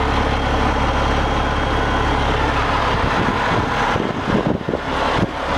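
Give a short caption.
Diesel engine of a Peterbilt 389 truck tractor idling steadily, heard from inside the cab.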